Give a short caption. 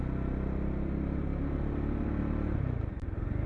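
Bajaj Dominar 400 BS6's single-cylinder engine running under way, heard from the rider's seat. Its note holds steady and eases slightly.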